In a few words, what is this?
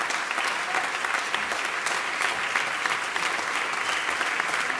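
applause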